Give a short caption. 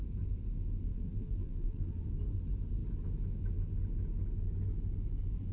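Steady low rumble of a car's engine and tyres heard from inside the cabin while it creeps along a wet road.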